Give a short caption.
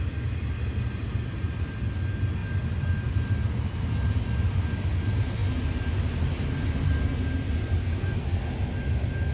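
Double-stack container freight cars rolling past on the rails: a steady low rumble of wheels and cars.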